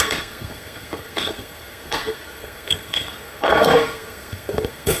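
Light clicks and clinks of an AK-pattern rifle's gas tube and its railed upper cover knocking against the receiver and handguard as it is offered up and lifted off, a scattered handful of taps with the loudest cluster about three and a half seconds in.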